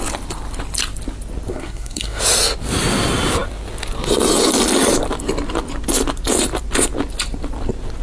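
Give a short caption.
Close-miked eating of a soft steamed bun and a stew with glass noodles: steady chewing and wet mouth clicks.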